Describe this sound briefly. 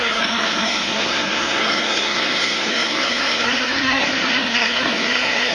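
Several radio-controlled racing boats' small engines running flat out on the water, a steady high-pitched whine made of several wavering pitches overlapping.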